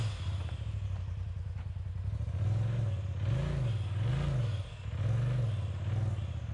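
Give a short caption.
Side-by-side UTV engine working a rock climb, revving up and dropping back in bursts.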